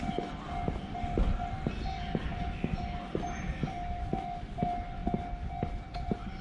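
Railway level-crossing alarm ringing: one repeated tone pulsing about twice a second.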